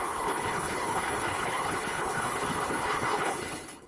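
Honda Beat scooter's electric starter cranking its single-cylinder engine with the spark plug removed, a steady whirr that stops shortly before the end. The engine is being spun over to check the plug's spark.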